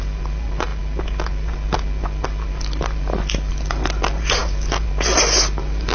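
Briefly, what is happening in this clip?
Close-miked biting and chewing of an ice cream bar, its hard pink coating cracking in sharp crunches and crackles.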